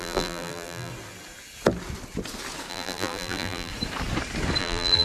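Mountain bike crossing a wooden see-saw plank, with one loud thump about one and a half seconds in as the board comes down. After it the bike rattles steadily over a rough, leaf-covered trail, with many small knocks from the frame, chain and tyres.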